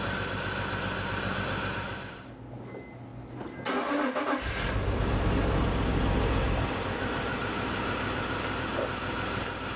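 BMW 325xi's 2.5-litre inline-six running with a compression gauge screwed into one spark-plug hole, then shut off. About a second and a half later it is cranked and restarted: a sudden start, a heavier rumble for a couple of seconds as it catches, then it settles into a steady idle.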